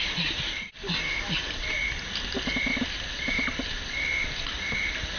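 Bonobos calling in quick short pitched calls, about four a second. The calls break off about half a second in, then come back fainter and only now and then. A short high chirp repeats steadily underneath, about once every three-quarters of a second.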